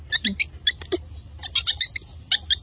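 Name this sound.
monkey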